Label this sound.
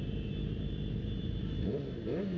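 motorcycle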